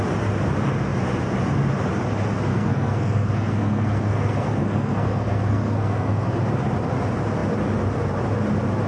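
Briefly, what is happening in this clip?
Plastic-film recycling washing line running: steady machinery noise over a strong low hum.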